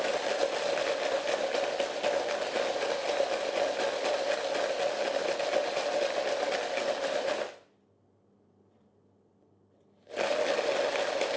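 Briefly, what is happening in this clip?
Cast lead .30-calibre bullets rattling and tumbling around inside a plastic bucket as it is swirled by hand, coating them with liquid bullet lube.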